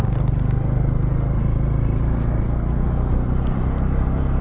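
Bajaj Dominar 400's single-cylinder engine running steadily at an even low pitch as the motorcycle is ridden along the road, with road and wind noise over it.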